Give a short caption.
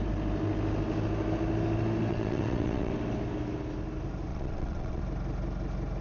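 Engine and road noise heard from inside a moving car on a rough road: a steady low rumble with a constant engine hum.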